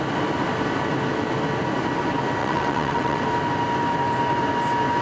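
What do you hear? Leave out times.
Jet airliner cabin noise heard from a window seat: an even rush of air and engine noise.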